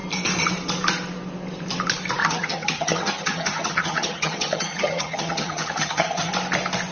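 Raw eggs being beaten by hand in a ceramic bowl: a few scattered taps at first, then from about two seconds in a quick, even rhythm of the utensil clicking against the bowl, about four strokes a second, with the liquid egg sloshing.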